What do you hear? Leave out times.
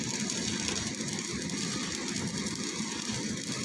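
Stick-welding arc from a 3 mm 6013 electrode on a galvanized iron pipe, crackling and sizzling steadily without a break.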